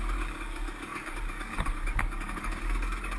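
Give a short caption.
KTM dirt bike engine running on a trail ride, the throttle rising and easing as the bike moves along.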